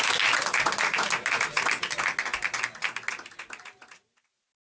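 Live audience applauding, the clapping thinning out and fading away about four seconds in.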